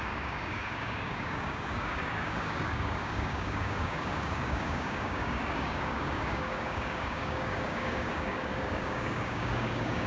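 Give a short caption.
Steady noise of jet airliners taxiing at idle power, mixed with road traffic.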